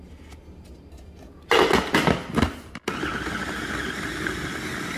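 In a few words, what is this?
food processor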